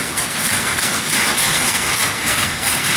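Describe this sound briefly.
Several hand-held saites, home-made cardboard gunpowder rockets, hissing hard as they spray sparks.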